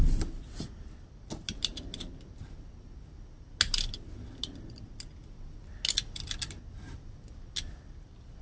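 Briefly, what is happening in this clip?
Combination pliers snipping through a wired earphone cable by its 3.5 mm jack.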